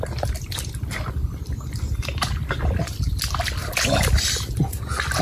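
Bare feet squelching and splashing through shallow water and soft mangrove mud, irregular wet sucking and slapping steps, over a steady low rumble.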